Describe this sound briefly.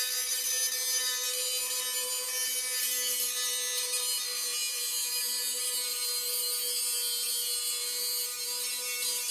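Black+Decker RT18KA rotary tool's cutoff wheel grinding into a tin can: a loud, harsh screech over a steady motor whine.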